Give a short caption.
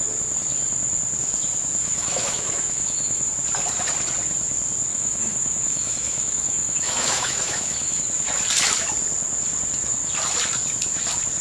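Footsteps wading through shallow water, splashing several times, over a steady high-pitched insect drone.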